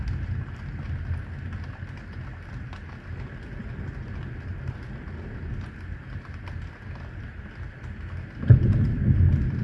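Steady rain falling, heard as an even hiss, with a deep low rumble that starts suddenly near the end and keeps going.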